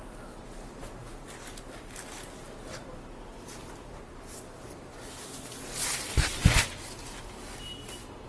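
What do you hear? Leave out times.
Sarees being unfolded and spread on a table, the fabric rustling faintly.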